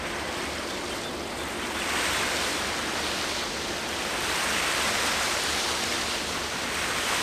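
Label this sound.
water waves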